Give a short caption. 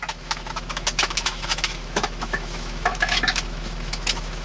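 A USB keyboard and its cable being handled and stowed inside the vehicle: a run of irregular light plastic clicks and clatter over a steady low hum.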